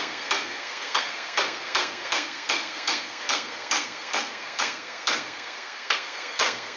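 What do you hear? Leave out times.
Hammer driving nails into wooden cladding boards: a single blow.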